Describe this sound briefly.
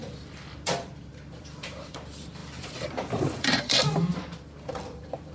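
Plastic drafting instruments, a set square and a straight-edge ruler, being put down and shifted on a drawing board.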